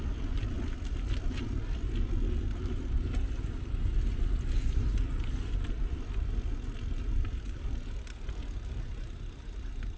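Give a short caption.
Steady riding noise from a bicycle on a road: low wind and road rumble on a handheld gimbal camera's microphone, with scattered light rattles and clicks from the bike.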